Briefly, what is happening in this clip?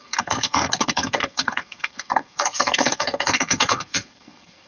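Typing on a computer keyboard.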